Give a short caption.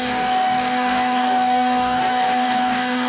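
Three-head CNC mortising machine running, its motors giving a steady, unbroken whine.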